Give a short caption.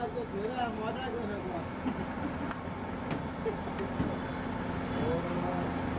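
Voices talking at times over a steady background of traffic and engine hum.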